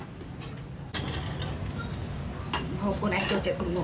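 Metal spoons and a ladle clinking a few times against ceramic bowls and plates as food is served. A person speaks briefly about three seconds in.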